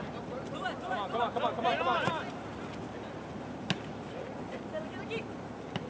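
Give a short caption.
Players shouting across a soccer field.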